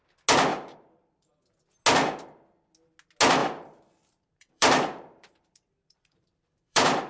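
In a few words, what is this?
pistol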